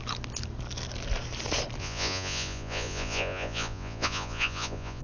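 Close-miked crunching and chewing of a crispy fried chicken wing, with scattered sharp crackles as the fried skin breaks.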